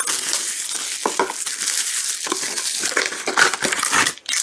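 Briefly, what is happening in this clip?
Plastic trading-card pack wrappers crinkling and tearing as packs are ripped open, with cards shuffled and handled, in irregular bursts with short pauses.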